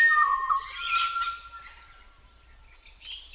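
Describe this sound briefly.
Pied butcherbirds singing a duet.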